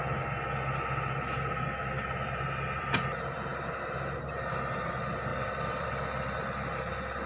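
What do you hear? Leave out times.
Hitachi ZX110 hydraulic excavator running as it swings and travels on its tracks.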